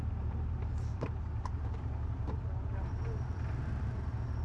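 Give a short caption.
Side-by-side UTV engine idling with a steady low rumble, picked up close by the vehicle it sits on, with a few light clicks over it.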